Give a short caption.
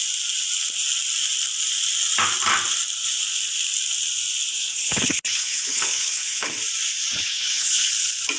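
Diced vegetables sizzling in a hot frying pan while a metal spoon stirs them, with frequent short scrapes and taps of the spoon against the pan over a steady high sizzle.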